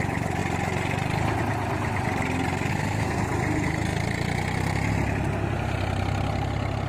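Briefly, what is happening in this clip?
Farm tractor's diesel engine running steadily under load while pulling a tined seed drill through dry soil.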